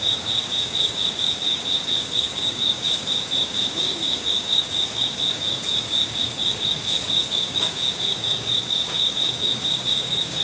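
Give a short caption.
A cricket chirping steadily: one high note pulsed in a fast, even rhythm without a break.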